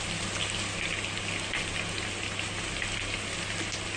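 Battered basa fish pieces deep-frying in hot oil in a pan: a steady sizzle with scattered small pops and crackles.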